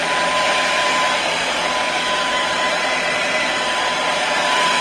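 Hair dryer blowing on high, a steady rush of air with a steady motor whine, drying fresh airbrushed paint on a crankbait; it is switched off after about five seconds.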